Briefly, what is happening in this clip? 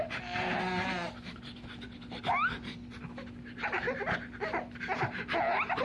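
Quick, exaggerated sniffing and snuffling in several bursts from a man nuzzling a baby's face. The baby giggles and squeals in between.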